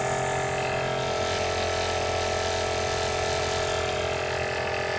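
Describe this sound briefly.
VIAIR 310 Stealth Series 12-volt air suspension compressor, with its integrated intake muffler and spring-loaded vibration isolators, running steadily while pumping air, measuring about 67 decibels.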